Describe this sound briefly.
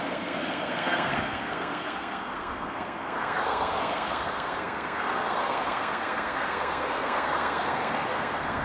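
Boeing 737 twin turbofan jet engines on final approach, passing overhead.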